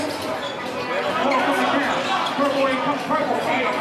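Spectators chattering and calling out, many voices overlapping, with a basketball bouncing on the court beneath them.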